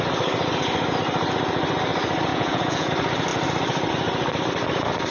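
Steady low drone of an engine running in the background, with a few light clicks near the end.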